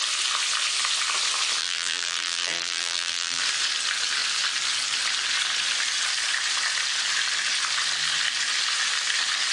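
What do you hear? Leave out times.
Hot oil sizzling steadily as battered, meat-stuffed Dungan chili peppers fry in a pan.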